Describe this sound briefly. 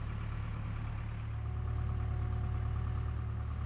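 Heavy equipment engine running with a steady low rumble that shifts abruptly a few times.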